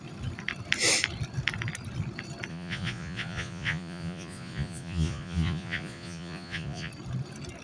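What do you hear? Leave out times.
Small wheels rolling over pavement with a low rumble, with light metallic jingling and scattered clicks throughout.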